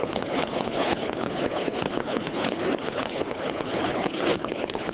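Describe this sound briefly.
Fireworks display.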